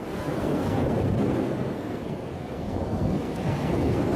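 A loud rushing wash of noise like breaking surf, swelling about a second in, easing off, then building again toward the end.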